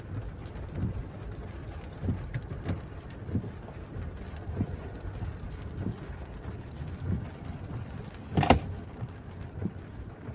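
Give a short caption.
Heavy rain drumming on a car's roof and windshield, heard from inside the cabin while driving on a wet road: a steady hiss with many irregular dull drop hits.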